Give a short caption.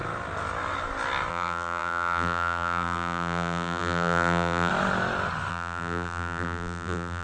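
ATV (quad bike) engines running and revving, their pitch rising and falling as the quads accelerate and ease off.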